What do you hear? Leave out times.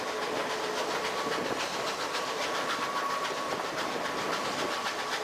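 A steam-hauled passenger train running along the track, heard from one of its open cars: a steady rattle and clatter of wheels on rails.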